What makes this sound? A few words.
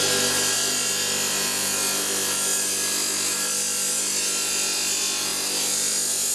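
stone saw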